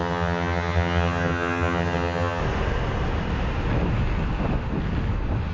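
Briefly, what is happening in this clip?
Wind rushing over an action camera's microphone on a moving road bike: a steady low rumble with a hiss above it.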